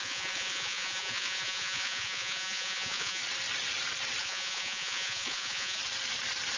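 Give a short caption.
Bacon sizzling on a hot gas-fired griddle plate.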